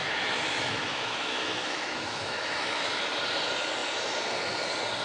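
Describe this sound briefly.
Leonardo AW139 helicopter running on the ground with its rotors turning: a steady turbine whine from its twin turboshaft engines over the rush of the main and tail rotors, swelling and easing slowly in loudness.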